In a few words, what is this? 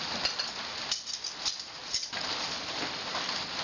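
hiss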